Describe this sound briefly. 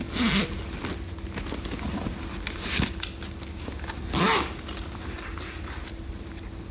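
Zipper on a plush fabric backpack being pulled in three short rasps, the last one the loudest.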